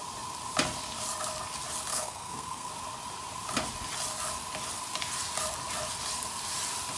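Chopped red onion sizzling in hot olive oil in a nonstick frying pan, stirred with a silicone spatula that scrapes and taps against the pan now and then. A faint steady whine runs underneath.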